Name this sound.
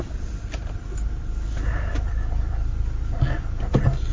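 car engine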